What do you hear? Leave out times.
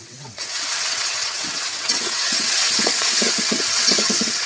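Chopped onions sizzling in hot oil in a metal karahi, stirred with a metal spatula that scrapes and clicks against the pan.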